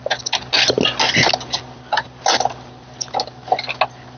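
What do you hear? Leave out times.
Plastic wiring loom and plug connectors being handled and fitted around the grille's light mounts.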